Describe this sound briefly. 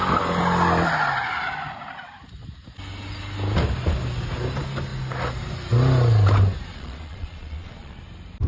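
Mk2 Renault Clio's engine revving hard, rising and falling in pitch, with tyres skidding, heard as a string of short clips with abrupt cuts between them.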